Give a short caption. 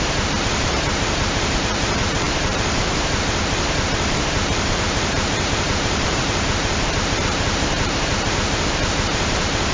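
Pink noise: a steady, unchanging hiss spread evenly from deep to high pitches, with no breaks or changes.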